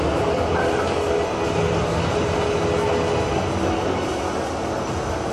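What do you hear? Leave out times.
Steady engine rumble of an ice resurfacer driving onto the rink, over the hum of the arena.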